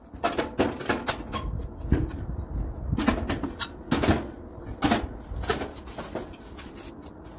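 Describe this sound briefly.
Irregular knocks, clicks and clatter from handling grill parts during assembly, with stretches of rustling.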